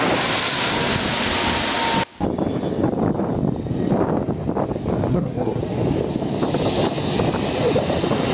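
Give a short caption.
Airbus A330 passing low overhead on final approach: jet engine noise builds to a loud peak with a whine that slowly falls in pitch.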